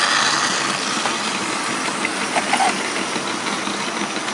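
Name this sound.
model train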